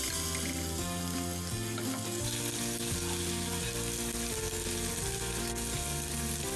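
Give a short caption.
Garlic, shallots and ginger sizzling as they fry in oil in a clay pot while being stirred.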